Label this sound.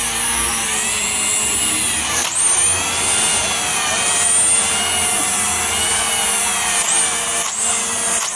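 drone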